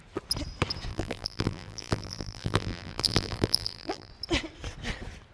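A basketball being dribbled hard on a wooden gym floor, thudding in an uneven rhythm, with sneakers squeaking in short high chirps on the floor between the bounces.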